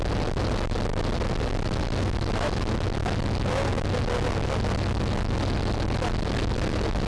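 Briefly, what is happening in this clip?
Loud, steady drone of a propeller aircraft's engine heard from inside the cabin, mixed with rushing air.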